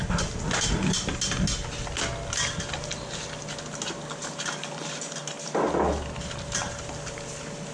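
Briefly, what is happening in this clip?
Dog licking and nosing a stainless steel food bowl that is emptied of food, the tongue and muzzle pushing it about in many irregular metallic clinks and scrapes.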